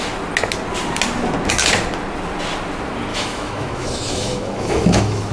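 Several sharp clicks and knocks of objects being handled, a cluster about one and a half seconds in and another knock about four and a half seconds in, over steady background noise.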